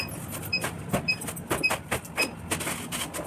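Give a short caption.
Grass broom sweeping a hard floor: short brushing strokes with sharp taps as it hits the floor.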